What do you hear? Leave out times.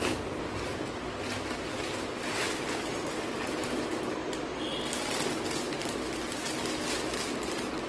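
Paper and plastic packaging rustling and crinkling as a courier parcel is torn open and a plastic-wrapped item is handled, over a steady background hum.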